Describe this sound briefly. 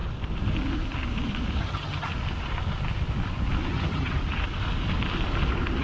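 Wind buffeting the microphone of a moving bicycle, a steady heavy rumble with a dense crackle over it.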